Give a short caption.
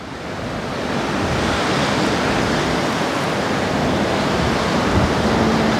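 Sea surf and wind noise fading in from silence.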